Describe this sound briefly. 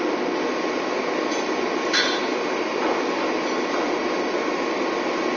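Steady machinery din of an offshore drilling rig's drill floor during slow drilling, with a steady whine that comes and goes.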